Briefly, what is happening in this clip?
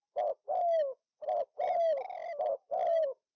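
Spotted dove cooing, a dense, loud string of repeated coo phrases. Between phrases the sound drops to dead silence.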